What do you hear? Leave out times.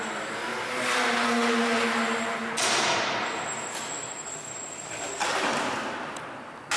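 Electric motor and propeller of an indoor foam aerobatic RC plane buzzing.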